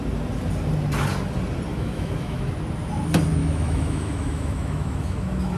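Steady low background rumble of a busy restaurant or street. A brief hiss comes about a second in, and a single sharp clink just past halfway.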